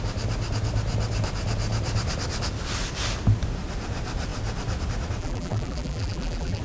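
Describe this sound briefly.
Arteza coloured pencil rubbing faintly on paper, laying down a layer of colour across a background. A few short clicks are scattered through it.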